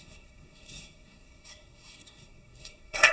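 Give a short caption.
Metal blade chipping and scraping slag off stick-weld beads on a steel plate.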